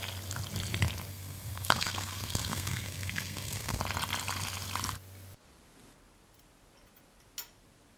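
Hot water pouring from a gooseneck kettle into the glass lower globe of a siphon coffee maker: a steady splashing stream with small drip-like clicks, cutting off abruptly about five seconds in.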